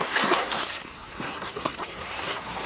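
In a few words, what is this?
wading footsteps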